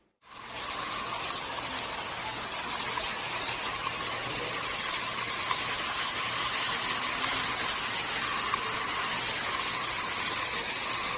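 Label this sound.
water spray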